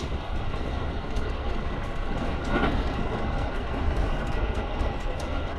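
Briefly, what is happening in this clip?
Electric commuter train running, heard from inside the front of the car.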